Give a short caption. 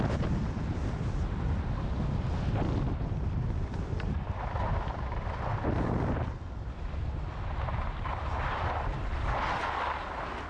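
Wind buffeting a body-worn action camera's microphone as a skier descends, a steady heavy rumble over the hiss and scrape of skis sliding and turning on packed snow.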